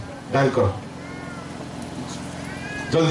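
A man's voice through a microphone in short, broken phrases over a steady low hum. In the long pause between phrases come two faint high calls that rise and fall.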